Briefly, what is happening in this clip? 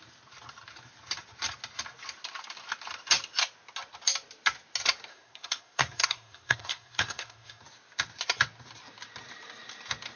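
Small, sharp clicks and taps of a 1:18 diecast model car being handled and taken apart: its plastic and metal underbody parts knocking against fingers and the work mat.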